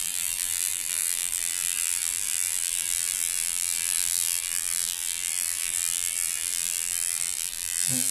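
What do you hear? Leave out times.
Hiss of plasterboard adhesive foam spraying from an aerosol can through a foam gun as beads are laid on the board.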